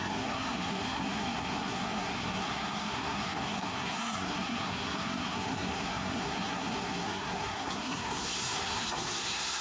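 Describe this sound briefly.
Caterpillar 330C long-front excavator's diesel engine running steadily under load while it works its boom.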